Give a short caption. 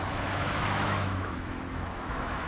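Road traffic.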